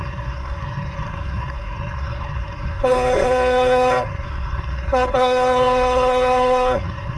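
Army truck engine idling with a steady low rumble while its horn sounds twice: a blast of about a second, then a brief toot running straight into a longer blast of nearly two seconds.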